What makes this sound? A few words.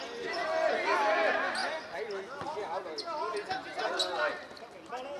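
football kick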